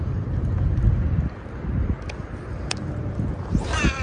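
A baitcasting reel gives a sharp click about three seconds in, and the swish of a rod being cast starts right at the end, over low wind rumble on the microphone.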